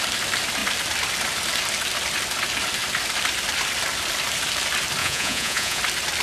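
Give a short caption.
Steady rain falling, an even hiss of drops that holds at the same level throughout.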